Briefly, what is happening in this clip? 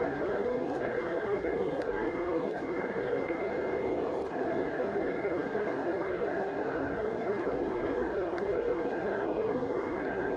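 Hydraulic forging press running with a steady mechanical drone while its ram squeezes a hot Damascus steel billet between the dies.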